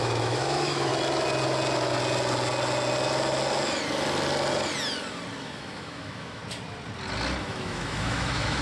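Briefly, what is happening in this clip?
Hot stock pulling tractor's turbocharged diesel engine running hard at a steady pitch under load.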